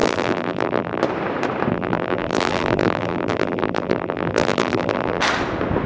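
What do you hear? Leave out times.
Fireworks and firecrackers going off all over the city at once: a dense, unbroken crackle packed with sharp bangs.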